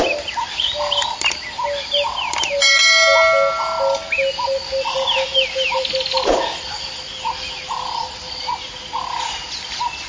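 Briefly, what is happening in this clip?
Birds chirping, with a low call repeating at an even pace underneath.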